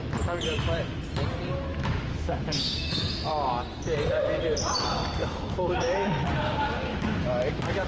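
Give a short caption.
Basketball game in a large gym: the ball bouncing on the hardwood court again and again, with players' voices calling out over the play.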